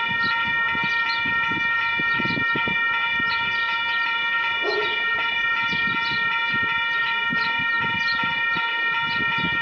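Level crossing warning bell ringing continuously, with sharp repeated strikes at about two a second over a steady ringing tone, signalling an approaching train while the barrier arms lower.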